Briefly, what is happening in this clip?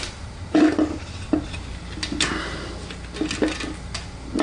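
Scattered light metallic clinks and knocks as a Honda K24 oil pump is tilted and worked out from underneath its drive chain, the pump and chain knocking against the block.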